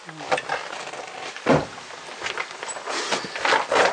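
Handling and movement noises: scattered small clicks and rustles, with one sharp knock about one and a half seconds in as the loudest sound.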